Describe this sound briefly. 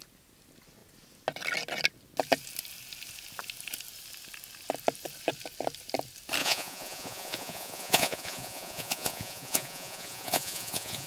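Chunks of meat frying in hot oil in a blackened pot, a dense sizzle full of clicks and pops.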